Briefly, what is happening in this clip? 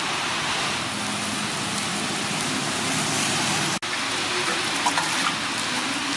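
Water splashing and sloshing as a hand scoops it out of a large glazed clay water jar, with a few sharper splashes, over a steady rushing noise.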